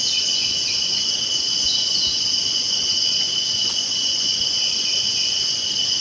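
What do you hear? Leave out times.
Steady chorus of singing insects: several high-pitched continuous trills layered together, unbroken throughout, with a few faint short chirps now and then.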